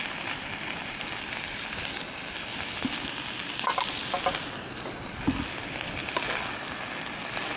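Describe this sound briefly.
Chicken stir fry with soy sauce and vinegar sizzling faintly and steadily in a frying pan on a camping stove.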